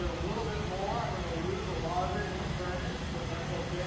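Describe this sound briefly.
Steady low roar of a hot-glass studio's gas-fired furnace, with a large floor fan running, unchanging throughout as glass is gathered from the open furnace.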